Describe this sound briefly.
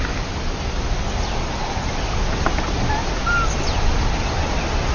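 Wind rumbling and hissing on an outdoor microphone, loud and unsteady. Faint, scattered bird calls and chirps come through it now and then.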